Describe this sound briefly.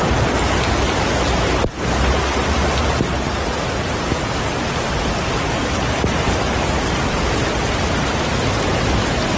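Steady rushing noise of heavy rain and floodwater churning around cars as they drive through a flooded road.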